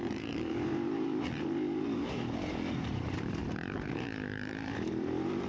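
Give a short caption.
Yamaha YZ450F single-cylinder four-stroke dirt bike engine under hard riding, its pitch rising and falling again and again as the throttle is worked and the bike shifts through the gears.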